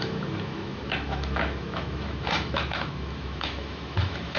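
Hard plastic clicking and knocking as an emergency lantern's plastic housing is fitted back together, the base cover and clear tube pushed into place. About eight or nine sharp clicks come at uneven intervals, loudest about halfway through and again near the end.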